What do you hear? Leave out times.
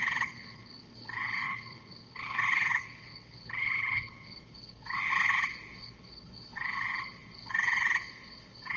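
Tree frogs calling in a summer evening chorus.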